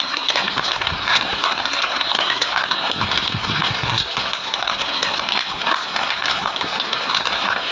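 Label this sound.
applause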